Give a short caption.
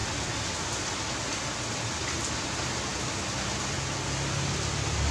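Heavy rain falling, a steady even hiss.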